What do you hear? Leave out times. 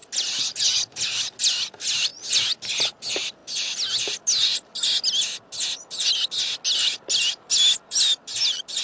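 Nestling birds begging.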